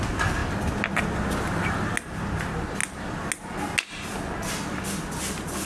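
Carved wooden toy wheels and axle knocking and clicking as they are handled and fitted together: about five sharp taps spread over a few seconds, the loudest about three and a half seconds in, over a steady low background hum.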